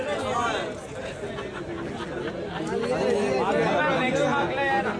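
Chatter of several people talking over one another, a busy babble of voices with no single clear speaker.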